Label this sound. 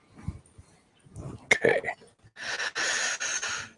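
handling noise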